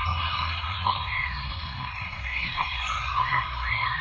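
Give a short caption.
Chorus of many birds chirping and calling, short arching notes overlapping one another, over a steady low rumble.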